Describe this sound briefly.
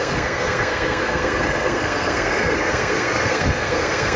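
Electric-driven hydraulic pump of a 1/12-scale Earth Digger 4200XL RC excavator, whining steadily as the machine digs.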